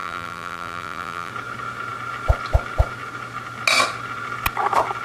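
A few sharp clicks and light clinks over a faint steady hum, then a short rushing noise with a low rumble near the end.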